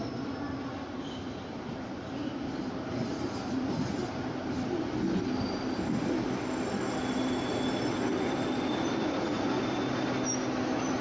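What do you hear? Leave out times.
A diesel train, a WDG4 locomotive hauling a DEMU rake, running on the track with a steady hum.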